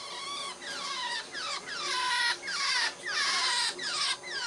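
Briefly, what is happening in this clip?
Java sparrow calling.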